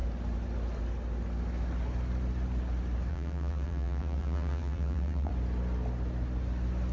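Sailing yacht's inboard engine running steadily under way, a low drone with wash and wind noise; its note changes slightly about one and a half seconds in.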